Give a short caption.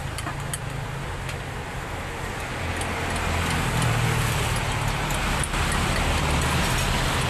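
Steady background noise at a street drink stall.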